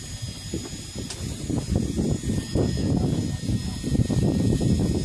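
Wind buffeting the microphone on a boat at sea, a rumbling rush that grows gustier and louder from about one and a half seconds in, with a faint steady high-pitched whine above it.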